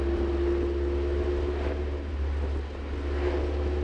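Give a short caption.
Modified Mazdaspeed 3's turbocharged 2.3-litre four-cylinder, with a cattless downpipe and HKS cat-back exhaust, heard from inside the cabin.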